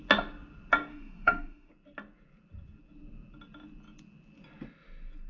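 Light metallic clinks, each with a brief ring, from small metal fly-tying tools knocking against the vise while oval gold tinsel is wrapped on the hook. Four clear clinks come in the first couple of seconds, then a few fainter ticks and a soft rustle of handling.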